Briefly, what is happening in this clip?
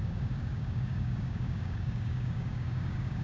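A group of stopped motorcycles idling, including a Honda NC750S, making a steady low engine rumble.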